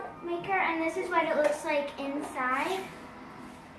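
A child's voice talking for about three seconds, with the words unclear, then quieter room sound.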